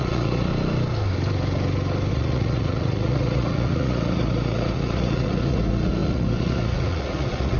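Motorcycle engine running steadily under way, heard from the rider's seat. Its pitch dips and comes back up about half a second in, then falls near the end as the bike eases off.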